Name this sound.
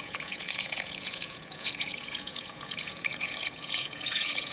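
water pouring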